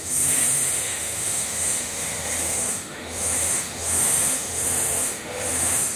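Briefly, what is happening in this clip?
Husqvarna 542RBS backpack brush cutter's two-stroke engine running at high speed, its round nylon trimmer line whirring through short grass.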